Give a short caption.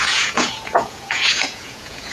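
Sheets of patterned scrapbook paper and card rustling and sliding against each other as they are handled and shuffled by hand, in a string of short rustles with a few light taps.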